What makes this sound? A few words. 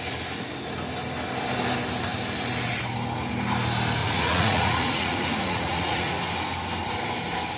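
metalworking tool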